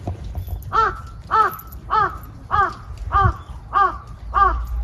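A crow cawing: a regular string of about seven short, hoarse caws, a little under two a second, starting about a second in.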